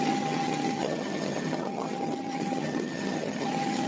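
Railway level-crossing warning alarm in PT KAI's standard tone, a low note of about a second alternating with a fainter higher note in an even, repeating pattern. Under it, the engines of motorcycles and cars queued at the closed crossing run at idle.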